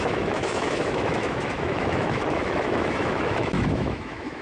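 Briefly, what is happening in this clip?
Thai passenger train running on the track, heard from the open gangway between carriages: a loud, steady rattle of wheels and coupled cars with many metal clanks.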